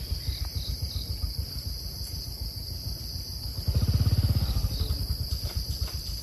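A steady high drone of insects in the forest, with a low pulsing rumble underneath that grows clearly louder about three and a half seconds in.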